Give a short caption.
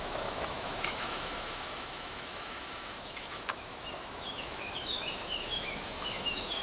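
Woodland ambience: a steady high hiss.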